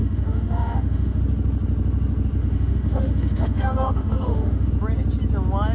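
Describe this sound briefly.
Side-by-side UTV engine running steadily with a low drone as the machine rolls along a rough dirt trail.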